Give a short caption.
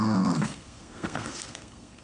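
Pug puppy play-growling while tugging on a plush toy.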